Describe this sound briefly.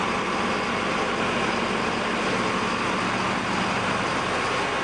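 Fire engine's engine running steadily close by, an even continuous drone.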